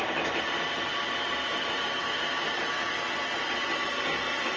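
1968 Hardinge TFB toolroom lathe running, its variable-speed drive being pushed faster so the spindle speed climbs: a steady mechanical whir with a hum of several steady tones.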